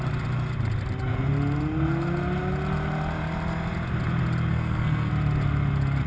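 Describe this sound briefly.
Kawasaki ER-6n's parallel-twin engine running on the move, revs rising and falling through the bends in several sweeps, with steady wind noise over the microphone.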